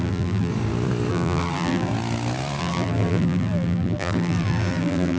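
Several motocross bike engines running and revving together, their pitches rising and falling over one another.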